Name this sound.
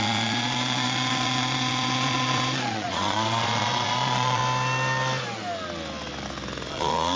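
leaf blower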